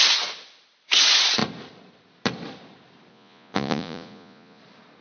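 Cohetes (Mexican skyrockets) going off one after another: two loud bangs about a second apart, each with a long fading tail, then sharper single cracks about two and a half seconds and about four seconds in.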